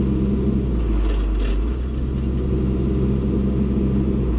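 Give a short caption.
Farm tractor engine running steadily, its pitch shifting up and down a few times, with brief clunks where the pitch changes.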